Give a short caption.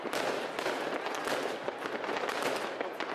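New Year's Eve fireworks going off all at once: rockets and firecrackers in a dense, unbroken stream of bangs and crackles.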